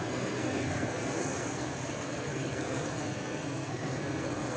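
A train running: a steady rumble with a low hum and no breaks.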